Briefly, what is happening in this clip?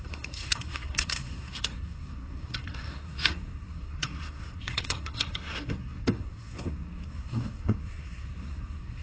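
Metal clicks and clinks of a socket ratchet turning a lug nut by hand to pull a new M12×1.5 wheel stud into the hub.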